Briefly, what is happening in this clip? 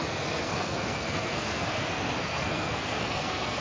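Waterfall: a steady, loud rush of falling water.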